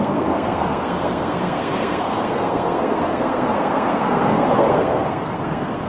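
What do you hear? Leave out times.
Street traffic.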